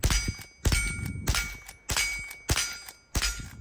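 Henry H001 lever-action .22 rimfire rifle fired in rapid succession, about six shots roughly every half second or so as the lever is worked between them. After the hits, steel targets ring with a clear metallic tone.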